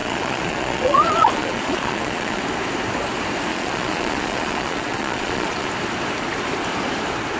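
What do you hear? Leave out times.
River water rushing steadily over shallow rapids.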